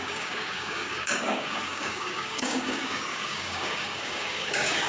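Metal spatula clinking against a metal kadai while stirring and sautéing chicken and potatoes in spice paste: three sharp clinks, a second or so apart, the middle one the loudest.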